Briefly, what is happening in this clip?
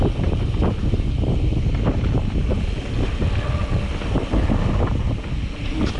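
Wind buffeting the camera microphone while riding a mountain bike on a trail, with the bike's rattles and knocks over rough ground.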